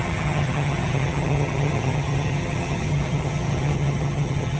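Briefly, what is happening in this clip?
Steady rush of wind and road noise from a road bike descending fast. A high hiss cuts in and out several times over it.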